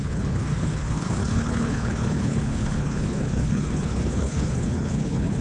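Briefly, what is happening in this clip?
Motorcycle riding through city traffic, heard from the bike: a steady low rumble of engine and road noise.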